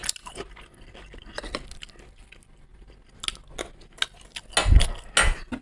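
Close-miked chewing and wet mouth sounds of a man eating fried sausage and buckwheat, with many small clicks, some from a spoon, and one louder low thump about four and a half seconds in.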